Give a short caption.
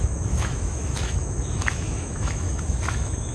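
Footsteps crunching on a gravel road at a steady walking pace, over a steady high-pitched drone of rainforest insects.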